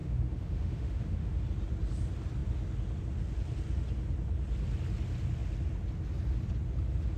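Seaside ambience: a steady low rumble with the soft wash of waves swelling and fading every couple of seconds.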